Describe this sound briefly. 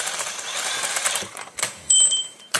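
A steel jaw puller being backed off the removed supercharger pulley.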